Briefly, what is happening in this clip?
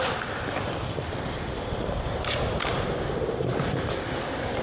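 Skateboard rolling on a smooth concrete floor, its wheels giving a steady rolling rumble, broken several times by the sharp snap of tail pops and the slap of the board landing during flatground tricks.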